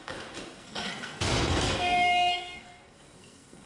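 Loaded barbell with bumper plates, 125 kg, dropped onto a wooden lifting platform: one loud thud about one and a half seconds in, with the bar and plates ringing briefly after.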